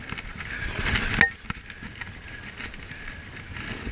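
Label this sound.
skis on snow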